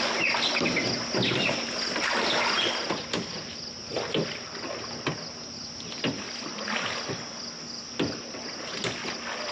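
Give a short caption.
Oars being worked on a small aluminium rowboat.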